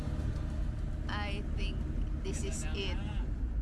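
Steady low road and engine rumble of a moving Mitsubishi Delica Starwagon camper van. A voice is heard briefly in the middle.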